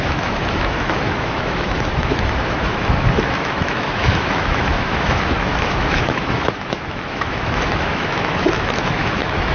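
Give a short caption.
Steady rain hiss with scattered sharp drip taps.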